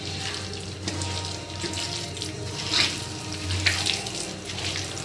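A hand squeezing and mixing chicken in a thick curd-and-spice marinade in a steel bowl: repeated wet squelching strokes, about one a second.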